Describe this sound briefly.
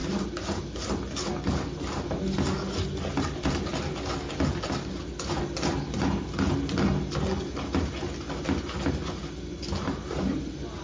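A spoon scraping and knocking against the inside of an aluminium saucepan as thick chocolate icing is stirred, in quick, uneven strokes.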